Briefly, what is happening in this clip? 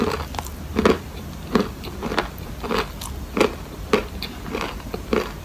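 Close-miked crunching and chewing of dry chunks of Turkistan white edible clay.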